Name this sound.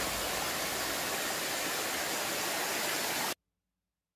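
waterfall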